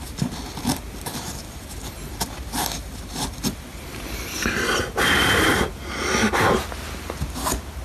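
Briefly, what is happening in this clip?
Cloth rag rubbing over bare pine wood as Danish oil is wiped on.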